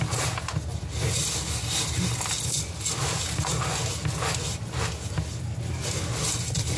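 Silicone spatula stirring a thick oat and peanut butter mix in a stainless steel bowl: irregular scrapes and soft knocks against the metal over a steady low rumble.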